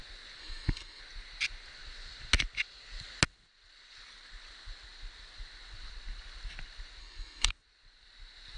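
Shallow surf washing and foaming over a reef flat close to the microphone, with several sharp knocks against the camera or rod; the wash drops away briefly about three and a half seconds in and again near the end.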